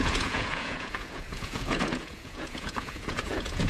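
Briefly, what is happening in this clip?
Mountain bike descending a rough, rain-wet dirt trail: a dense, continuous rattle of the bike and its tyres over the bumpy ground.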